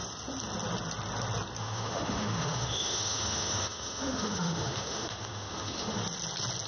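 Hot oil sizzling steadily around breadcrumb-coated potato bites as they deep-fry in a pan, while more pieces are slipped into the oil.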